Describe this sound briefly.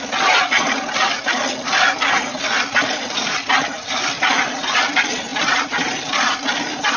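A cow being milked by hand.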